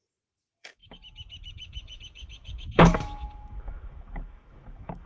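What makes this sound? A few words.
air rifle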